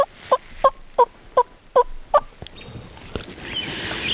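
A series of about seven turkey yelps, roughly three a second, each note dropping in pitch, stopping about two and a half seconds in.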